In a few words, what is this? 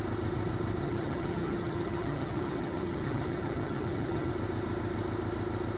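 level crossing bell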